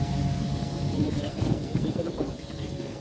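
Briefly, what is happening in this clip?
Steady hum of the fishing boat's engine and machinery.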